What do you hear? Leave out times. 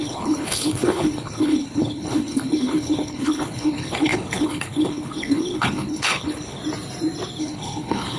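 Close eating sounds of pani puri: chewing and handling the food, with sharp clicks of a metal spoon against a plate.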